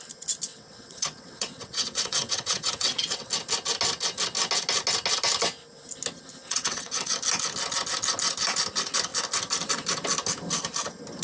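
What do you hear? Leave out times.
Hand tools at work on a car's front wheel hub during a wheel-stud swap.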